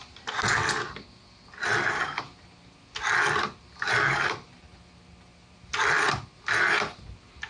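A series of short rasping buzzes, roughly one a second, as power is switched on and off to a prewar American Flyer O gauge locomotive whose E-unit reversing switch is sticking and has not yet clicked in.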